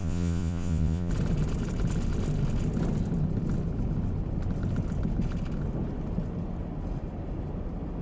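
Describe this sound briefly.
Car tyres rumbling and clicking over the steel-grated boarding ramp of a car ferry, heard from inside the car, under a low steady engine hum.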